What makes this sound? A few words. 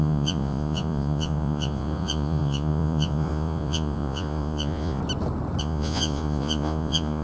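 railroad bell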